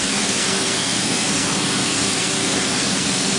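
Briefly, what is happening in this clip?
Cessna 172 cabin noise.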